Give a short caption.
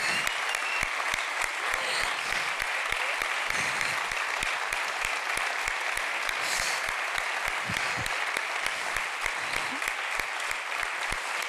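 A large audience applauding steadily.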